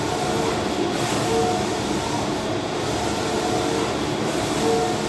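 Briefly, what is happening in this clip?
Wide-format flex banner printer running, its print-head carriage shuttling back and forth across the banner with a steady mechanical rumble and whir.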